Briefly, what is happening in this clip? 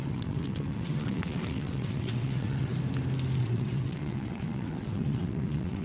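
Wind rushing on the microphone, with scattered crackles and clicks as a gloved hand works wet mud out from around a lawn sprinkler head.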